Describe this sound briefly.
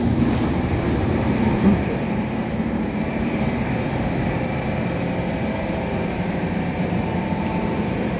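Kawasaki C151 metro train running at speed, heard from inside a car over its traction motor: a steady motor whine with some rising tones over the rolling noise.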